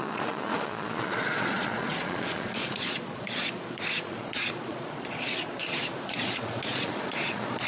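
A wire brush scrubs dirt off the blade of Felco 2 pruning shears. Then, from about two and a half seconds in, a diamond file is drawn along the cutting edge in quick short strokes, two or three a second, sharpening the blade.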